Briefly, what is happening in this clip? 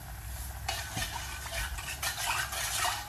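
Stirring salt into a metal pot of warm water, yeast and oil.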